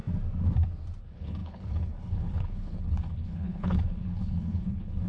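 Low, uneven rumble with scattered clicks and rattles, as from a bicycle rolling over paving with a camera mounted on it.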